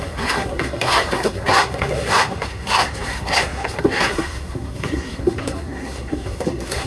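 Large fish-cutting knife scraping through tuna flesh against the chopping block in about seven rasping strokes, a little over half a second apart, stopping about four seconds in.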